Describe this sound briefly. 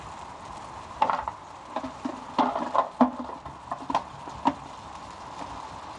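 Food sizzling in a frying pan.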